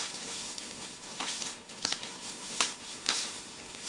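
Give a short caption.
Tissue paper rustling and crinkling in irregular bursts as hands unwrap and move it, with a few sharper crackles.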